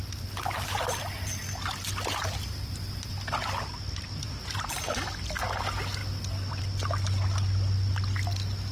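A small carp splashing at the water's surface as it is reeled in on a spinning rod: about half a dozen short, irregular splashes. A steady high insect drone runs underneath.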